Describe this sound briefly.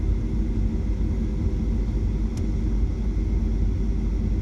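Steady cabin noise inside a Boeing 737-800 taxiing after landing: a deep, even rumble from the CFM56 engines at taxi power and the airframe rolling over the taxiway, with faint steady hums above it.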